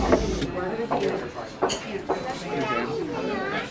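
Indistinct voices talking, with a few short sharp clinks of a metal fork on a plate, the loudest one right at the start.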